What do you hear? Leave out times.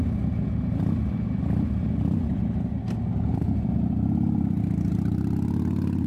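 V-twin cruiser motorcycle engine idling steadily.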